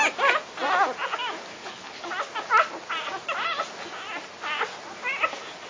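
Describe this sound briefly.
Newborn golden retriever puppies squeaking and whimpering while suckling at their mother.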